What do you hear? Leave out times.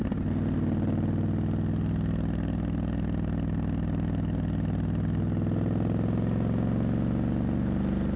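Triumph Scrambler 1200 XC's 1200 cc parallel-twin engine running under way.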